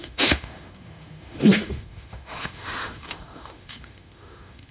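Rottweiler making two short throaty vocal sounds, the louder one about one and a half seconds in, amid light rustling and handling noise.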